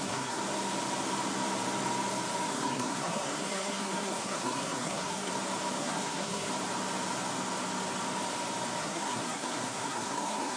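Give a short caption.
Cessna 172's 180-horsepower upgraded engine and propeller droning steadily under a layer of airflow hiss, heard inside the cockpit on final approach.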